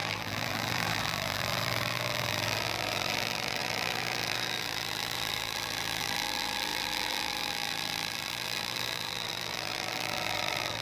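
Honda CD70's 70cc single-cylinder four-stroke engine idling steadily, its pitch wavering slightly midway. The mechanic says this engine's oil pump is not sending oil to the cylinder head.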